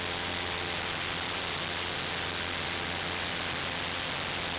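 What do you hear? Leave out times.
Loud single-cylinder O.S. FS-120 Surpass III four-stroke glow engine, pumped, turning a 16x6 propeller, heard up close from a camera on the model aircraft. The engine runs hard through the flight, its pitch rising and falling a few times as the model manoeuvres.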